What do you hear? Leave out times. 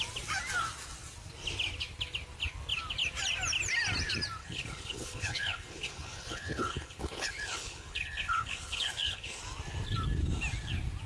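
Wild birds calling: many quick chirps and trills throughout.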